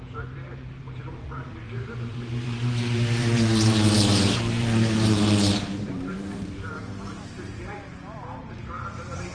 Silverstone Circuit, Towcester, UK - british motorcycle grand prix 2019 ... moto three ... fp1 contd ...
british motorcycle grand prix 2019 ... moto three ... free practice one ...contd ... inside maggotts ... some commentary ... lavalier mics clipped to bag ... background noise ... the disco in the entertainment zone ..?